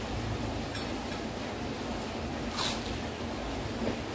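Heavy rain falling steadily, an even hiss, with one short sharp click about three seconds in.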